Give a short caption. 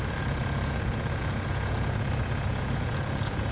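Sailboat's auxiliary engine running steadily with a low, even hum while the boat motors along under power.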